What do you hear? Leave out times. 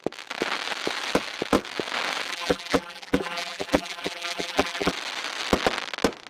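Cutting Edge Fireworks 'Black Eye' consumer cake firing: a long run of sharp shot reports over a continuous crackling hiss, with a few brief pauses.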